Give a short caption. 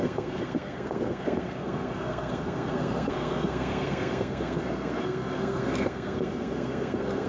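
Motorodillo, a small motorised rail trolley, running along the track: a steady engine hum with the rattle of steel wheels on the rails, broken by frequent short sharp clicks and knocks.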